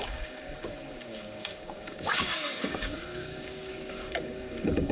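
Electric trolling motor on a bass boat whining steadily, its pitch gliding up and down as its speed changes. A sharp click and a short swish come in the first half, and a cluster of knocks, the loudest sounds, comes near the end.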